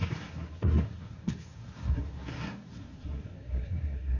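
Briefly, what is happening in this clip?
Hand work on a truck's front axle and hub.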